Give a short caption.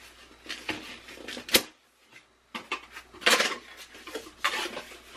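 A small cardboard box being handled and opened by hand: irregular scraping and rustling of the cardboard flaps.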